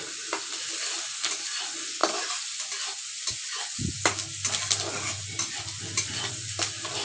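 Chopped onions with dried red chillies and curry leaves sizzling in oil in a metal kadhai over a high flame, with a spatula clicking and scraping against the pan as they are stirred. A low steady hum comes in about four seconds in.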